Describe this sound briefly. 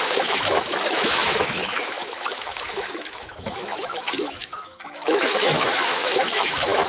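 A large stingray hooked on a longline thrashing at the water's surface, with heavy splashing. The splashing comes in two long spells.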